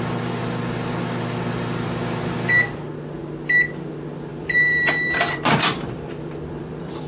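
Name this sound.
microwave oven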